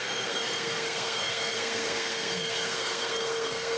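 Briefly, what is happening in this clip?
Hoover PowerDash FH41000 hard floor cleaner switched on.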